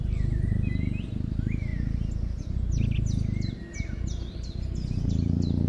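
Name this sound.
cat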